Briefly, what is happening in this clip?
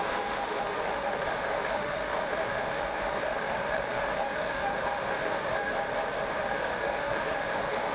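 Paddy threshing machine running steadily while it threshes rice, a loud, unchanging machine noise with a constant hum in it.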